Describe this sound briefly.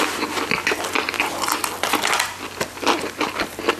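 Close-miked eating of crispy fried food, a fried chicken sandwich and onion rings: irregular crunchy bites and chewing throughout.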